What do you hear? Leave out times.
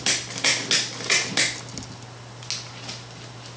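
Band clamps being ratcheted tight around a glue-up.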